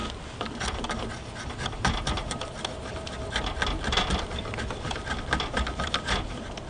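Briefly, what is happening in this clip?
Drawknife shaving the corners of a maple knife handle held in a bench vise: repeated irregular scraping strokes of steel across wood, with sharp little clicks.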